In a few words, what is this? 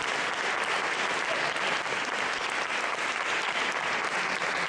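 applause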